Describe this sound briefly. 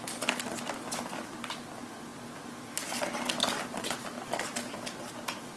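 Kitten batting a plastic ball around the channel of a Bergan Turbo Track cat toy.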